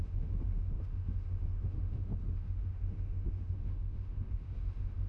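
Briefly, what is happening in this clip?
Wind buffeting the microphone in a heavy, steady low rumble, with small waves washing and splashing against concrete breakwater blocks.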